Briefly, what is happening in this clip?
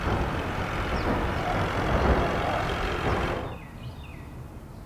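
A truck's engine running as it drives slowly up, with steady outdoor traffic noise.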